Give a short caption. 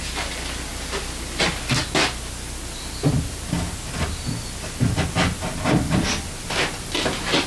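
White furniture-board cabinet panels knocking and scraping as they are handled and stood against each other on a workbench: scattered light knocks.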